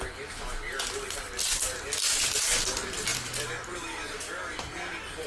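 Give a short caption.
A cardboard trading-card hobby box being handled and its foil card packs opened.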